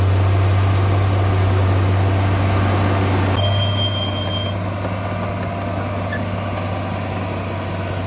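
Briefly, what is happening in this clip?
Heavy diesel engine of earthmoving machinery running under changing load.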